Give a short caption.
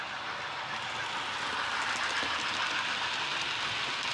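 00 scale model train running past on the layout's track: a steady rolling rattle of wheels on rail with light clicks, growing louder as it passes close.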